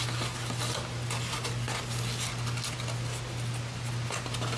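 Satin ribbon rustling and brushing against a cardstock box as hands tie it into a bow, with a few short soft ticks. A steady low hum runs underneath.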